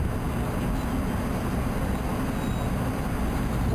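A loud, steady low rumble, with a locomotive air horn chord sounding right at the end.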